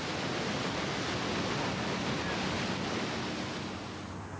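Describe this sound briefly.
A steamboat's stern paddlewheel churning the river.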